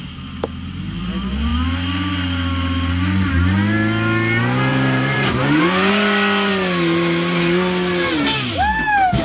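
Supercharged Suzuki Samurai engine revving up and down under load as it crawls over rocks, its pitch rising and falling with the throttle and a whine above it. Near the end it revs up briefly and drops off sharply.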